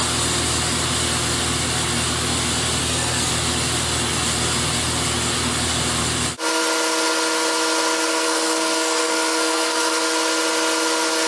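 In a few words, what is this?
welding arc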